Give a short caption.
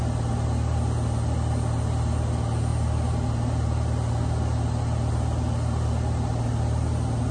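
Fishing boat's engines running steadily at speed: a loud, even low drone over the rush of the wake and wind.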